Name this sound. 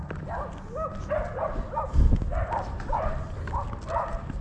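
dog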